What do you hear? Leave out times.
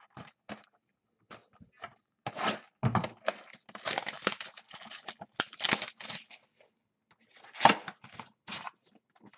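Hands opening a cardboard trading-card box and handling a foil card pack: irregular tearing, crinkling and knocks of cardboard and wrapper, in stops and starts.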